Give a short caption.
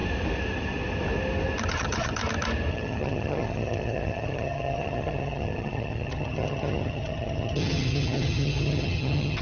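Hankyu electric trains at a station platform. A 9000-series train pulls away with its motor whine rising slowly in pitch.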